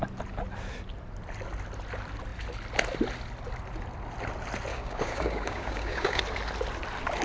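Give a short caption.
Shallow water splashing and sloshing in irregular small bursts as a hooked tarpon thrashes near the wading angler's legs, over a steady low rumble.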